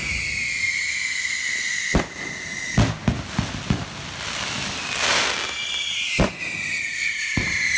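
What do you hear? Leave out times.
Fireworks going off in quick succession, sharp bangs and booms.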